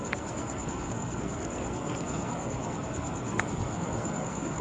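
An insect chirping in a fast, steady, high-pitched pulse over a low outdoor background hiss, with a couple of faint clicks. No rocket rumble is heard yet.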